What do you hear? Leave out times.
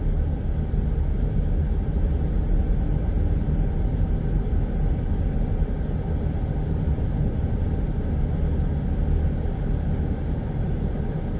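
Steady low rumble of a moving car: engine, tyre and wind noise blended together, unchanging throughout.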